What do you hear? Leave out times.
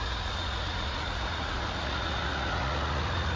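Massey Ferguson 6180's straight-piped diesel engine running steadily.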